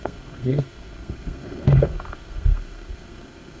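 A single sharp thump about two seconds in, much louder than anything else, with faint clicks and knocks of handling around it.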